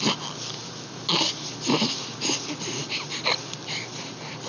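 Two-month-old baby making short, quiet coos and grunts, about one a second, with pauses between.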